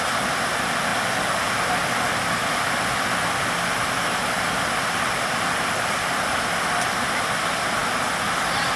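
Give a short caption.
Steady cabin noise of a Fokker 100 jet airliner on final approach: rushing airflow and the rear-mounted Rolls-Royce Tay turbofans.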